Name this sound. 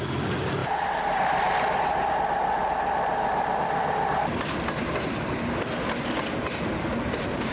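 diesel locomotive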